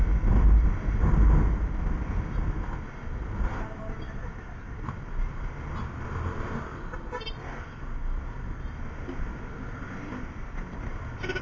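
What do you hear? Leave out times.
Honda Click 150 scooter riding through city traffic: a strong, uneven low rumble of engine and wind on the bike-mounted camera's microphone, with traffic around it.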